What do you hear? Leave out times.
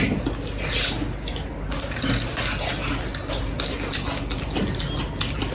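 Close-up mukbang eating sounds: wet chewing and lip smacking, and fingers squelching in saucy chilli momo, with small clicks against plates.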